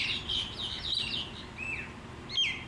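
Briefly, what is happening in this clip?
A flock of common mynas calling: quick chattering and whistled notes in three bouts.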